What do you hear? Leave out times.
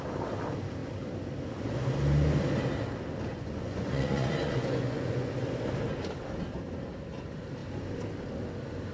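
Toyota 4Runner's 4.0-litre V6 engine running under load as the SUV crawls over deep ruts.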